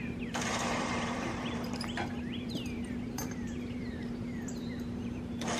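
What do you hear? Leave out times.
Steel chain clinking a few sharp times as it is hooked around a log, with two stretches of rushing noise. Birds chirp throughout over a steady low hum.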